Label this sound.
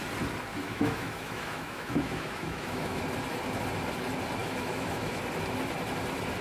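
frying pan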